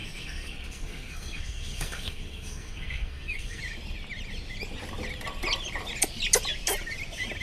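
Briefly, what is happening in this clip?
A flock of young chickens, one to two months old, peeping and clucking continuously.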